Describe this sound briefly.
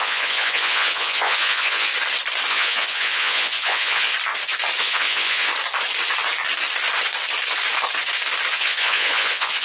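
Water from a submersible arching fountain jet splashing down onto a concrete deck and a pool's surface: a steady patter with many small sharp splats.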